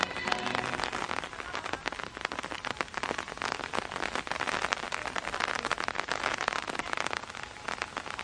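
Light rain falling: a dense, steady crackle of raindrops hitting nearby surfaces.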